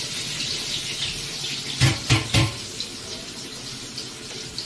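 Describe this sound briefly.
Kitchen knife chopping an onion on a plastic cutting board.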